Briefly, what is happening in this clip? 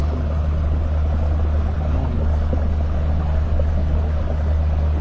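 A small cruise boat's engine running steadily under way, a low even drone with a rushing wash of water and wind over it.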